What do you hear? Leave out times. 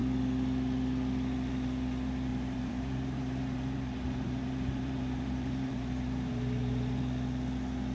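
Kubota KX016-4 mini excavator's three-cylinder diesel engine running steadily while the hydraulics work the boom, arm and bucket and slew the upper body, the engine note dipping and recovering slightly a few times as the hydraulics take load.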